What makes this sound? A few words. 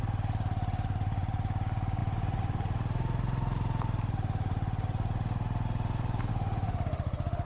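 engine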